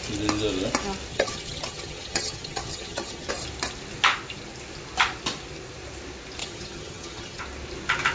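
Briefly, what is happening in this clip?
Chopped food sizzling as it fries in hot oil in a pot, with a metal spoon clicking and scraping again and again on a plate as the food is pushed off into the pot.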